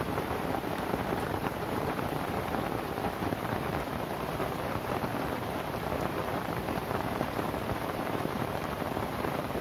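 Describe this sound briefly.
Steady rain falling on a thatched roof of dried lontar (palmyra palm) leaves: a dense, even patter of drops with no thunder.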